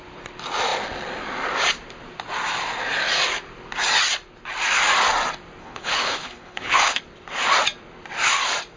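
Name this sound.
paint spreading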